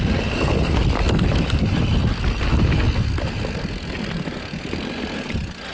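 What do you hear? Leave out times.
Mountain bike rolling fast over a dirt trail: a rough rumble of the tyres on dirt and roots, with sharp knocks and rattles from the bike over bumps.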